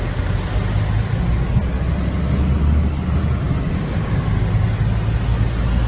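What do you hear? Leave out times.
Steady low rumble of a car driving at low speed, heard from inside the cabin.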